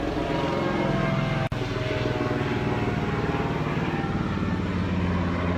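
Helicopter flying overhead: a steady rotor and engine drone with a rapid low pulsing, which cuts out for an instant about one and a half seconds in.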